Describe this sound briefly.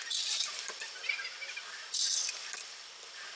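Water being drawn into and squirted out of a large plastic syringe into a plastic cup: three short hissing spurts, with light plastic clicks and taps from the syringe in between.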